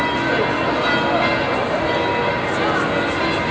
(binaural) while wandering around Vatican area i was swarmed by crowd of all nationalities, leaving the St. Peter's Square. bells were ringing intensely all over the city, echoes coming from all directions.
Rome, Italy